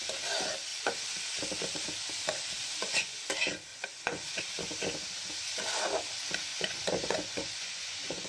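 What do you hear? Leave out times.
A spatula stirring and scraping chopped cauliflower, capsicum and onion in a hot oiled kadai, over a steady sizzle of frying.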